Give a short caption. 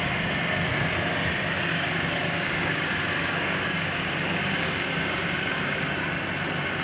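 Motorboat engine running steadily.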